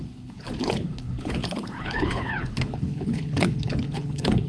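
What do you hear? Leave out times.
Small fishing boat moving slowly under an electric trolling motor.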